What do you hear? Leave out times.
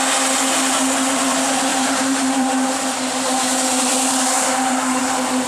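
Electric jet drive of a DIY jet kayak running at speed: a steady whine from the motor and impeller over the hiss of the water jet spraying out of the stern.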